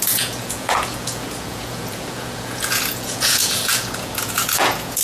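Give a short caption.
Wet squishing and smacking of someone eating sauce-covered boiled seafood, with scattered short clicks and crackles, over a steady low hum.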